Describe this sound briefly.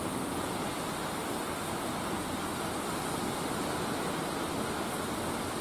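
Steady sea surf: small waves breaking and washing in against a rocky shore.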